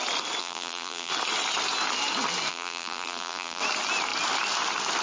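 Large crowd clapping and cheering.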